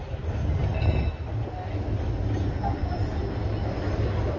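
Heritage double-decker tram running on its rails, heard from on board, with wind buffeting the smartphone microphone as a steady low rumble.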